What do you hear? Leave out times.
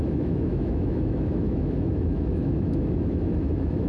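Steady low cabin noise of an airliner descending to land: jet engine and airflow noise heard from inside the cabin.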